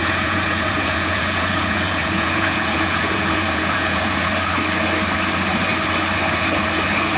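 Diesel engine of a Plasser & Theurer ballast regulator running steadily as the machine works slowly along the track, a low, even hum.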